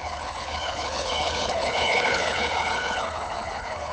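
Electric motor and gearbox of a 1:10 Axial SCX10 II RC crawler whining, the pitch rising and falling with the throttle. It is loudest about two seconds in as the truck passes close, then fades as it drives away.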